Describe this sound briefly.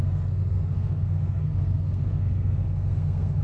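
Steady low rumble of a road vehicle's engine and tyres heard from inside the cabin while driving.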